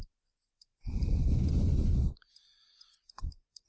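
A long breath let out into a close microphone, lasting over a second, with a short low thump just before it and a few small clicks near the end.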